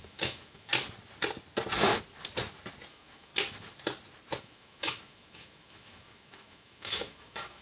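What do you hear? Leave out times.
Sticky homemade slime being pressed and pulled by hand on a table, giving a series of short, irregular clicks and pops.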